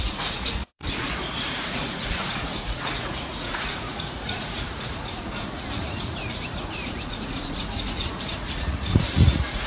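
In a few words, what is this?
bird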